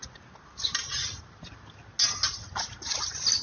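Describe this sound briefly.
Heavy steel training sabres clashing in irregular flurries of sharp metallic clinks and scrapes, blade on blade.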